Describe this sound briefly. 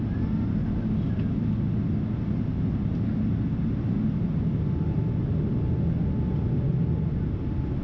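Steady low rumble of a Boeing 777-300's jet engines heard from inside the cabin as the airliner taxis.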